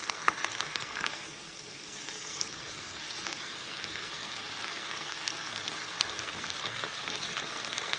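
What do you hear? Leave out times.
Purple kale flower and white chard stir-frying in sesame oil over high heat: a steady sizzle throughout.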